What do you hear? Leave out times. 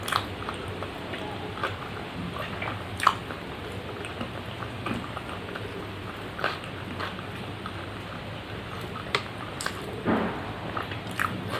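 Close-miked chewing.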